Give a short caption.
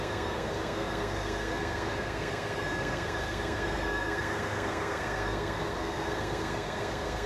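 Boat under way: its engine drones steadily, with a constant whine in it, over the rush of water and wind.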